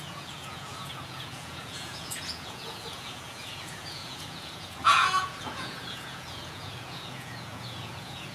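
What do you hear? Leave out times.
Chickens clucking.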